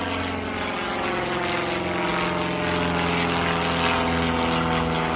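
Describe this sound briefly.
Propeller airplane flying over.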